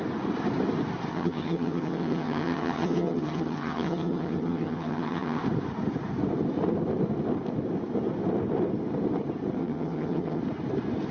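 Outdoor open-air ambience: a steady, fluttering low rumble of wind buffeting the microphone over faint distant city traffic.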